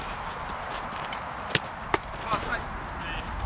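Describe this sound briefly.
Footballs being kicked and hitting gloves, ground and net during a goalkeeper save drill: sharp single thuds scattered through, with short shouted calls in between.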